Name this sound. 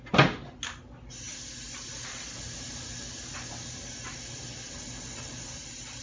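water tap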